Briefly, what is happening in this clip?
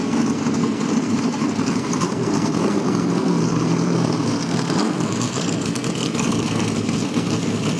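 V8 engine of a Dodge Challenger NASCAR stock car running loud and steady at low revs as the car rolls slowly, its side-exit exhaust unmuffled.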